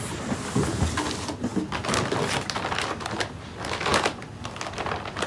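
Plastic packaging crinkling and rustling in irregular bursts as wrapped medical supplies are handled and pulled out of a box.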